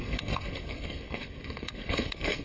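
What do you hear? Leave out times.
Mountain bike riding fast down a dirt singletrack, heard from a camera mounted on the bike: a steady rumble of the tyres over the ground with sharp clacks and knocks from the bike over bumps and roots.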